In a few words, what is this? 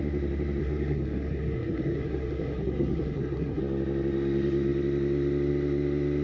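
motorcycle engine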